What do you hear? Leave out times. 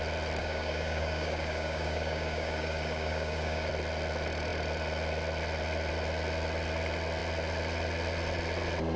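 Single-cylinder air-cooled engine of a 1901 Indian Camelback replica motorcycle running on the move, heard up close from a camera mounted on the bike.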